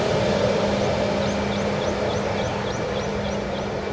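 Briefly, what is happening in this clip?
Jet engines of a Southwest Boeing 737 running as the airliner rolls along the runway.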